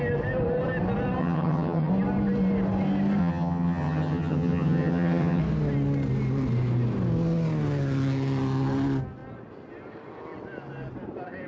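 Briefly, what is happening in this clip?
Bilcross race cars lapping the track, their engines revving up and dropping back as the drivers shift and lift for corners, more than one engine heard at once.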